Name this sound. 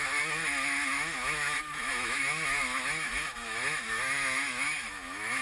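motorcycle engine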